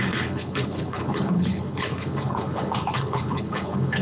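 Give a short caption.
Irregular light clicks, taps and scrapes of kitchen utensils and dishes being handled.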